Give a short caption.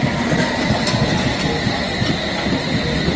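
Electric multiple-unit train moving along the platform.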